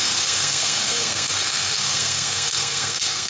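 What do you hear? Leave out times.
A steel spoon stirs and scrapes a grated coconut and jaggery filling in a nonstick frying pan, over a steady sizzle.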